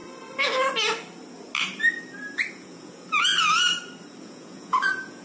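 Rose-ringed parakeet (Indian ringneck) giving a string of short calls, about seven separate bursts, their pitch bending up and down.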